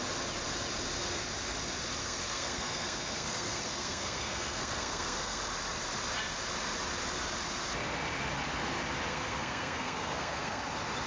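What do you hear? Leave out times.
Dense multi-lane city road traffic: a steady wash of tyre and engine noise from many cars, buses and trucks passing below.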